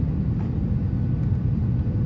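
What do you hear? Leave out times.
Steady cabin noise inside an Airbus A320-232 on approach: a low, even rumble of airflow and its IAE V2500 engines, with a faint steady hum running through it.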